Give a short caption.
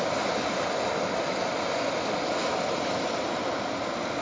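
Fishing-boat engines running, a continuous steady drone over the rush of rough water.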